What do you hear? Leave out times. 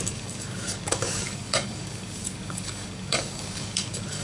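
Hand-cranked die-cutting machine being turned, with a steady crackle of clicks and grinding as the acrylic cutting plates holding a metal butterfly die roll through the rollers.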